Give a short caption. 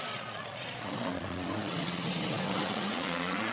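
Several demolition-derby cars' engines revving up and falling back again and again, with a few short knocks among them.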